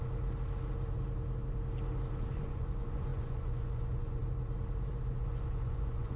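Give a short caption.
John Deere 9300 tractor's six-cylinder diesel engine running steadily under load while pulling a deep ripper, heard inside the cab.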